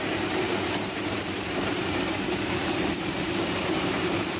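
Pea-sized hail pelting down in a steady, dense hiss of countless small impacts, with no let-up.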